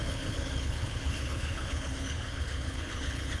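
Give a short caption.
Amtrak passenger train's GE Genesis diesel locomotives rumbling as they pull away, the low engine rumble fading steadily while the double-deck cars roll past.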